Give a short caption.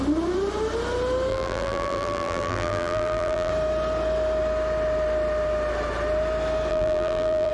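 Engine-driven high-pressure drain jetter running with a steady low hum.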